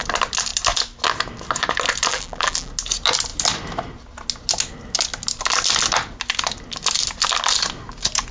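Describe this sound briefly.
Thin plastic packaging crinkling and tearing in irregular bursts as fingers pick at and peel the lid seal off a small plastic sherbet-powder tub.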